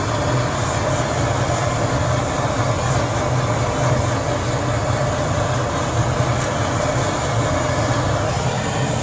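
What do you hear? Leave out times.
Gas soldering torch burning steadily with a loud, even noise as its flame heats a silver vase to red heat for silver-soldering a wire rim.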